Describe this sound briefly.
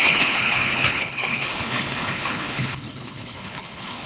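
HO-scale model trains running on the track.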